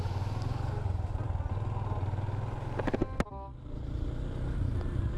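Yamaha MX King 150 motorcycle's single-cylinder four-stroke engine running steadily under way, heard from the rider's position with wind noise. About three seconds in there is a short sharp click, and the engine note drops briefly just after it.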